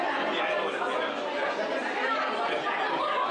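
Several people talking at once, indistinct overlapping chatter with no single clear voice.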